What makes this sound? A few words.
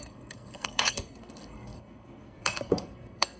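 dishes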